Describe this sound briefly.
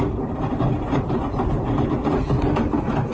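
Hoover AXI front-loading washing machine tumbling a small load in water.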